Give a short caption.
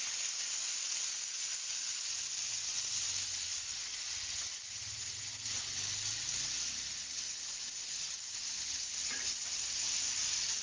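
Freshly ground spice paste hitting hot oil and sizzling loudly as it fries.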